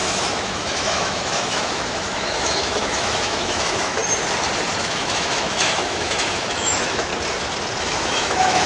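Freight train's boxcars rolling past: a steady rumble and rattle of steel wheels on the rails, with a few brief high wheel squeaks and a sharp knock about five and a half seconds in.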